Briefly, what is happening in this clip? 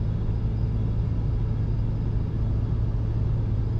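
Scania truck heard from inside the cab while driving, a steady low engine drone with road noise.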